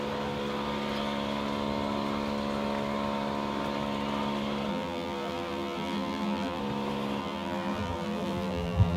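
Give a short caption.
An engine drones steadily at an even pitch.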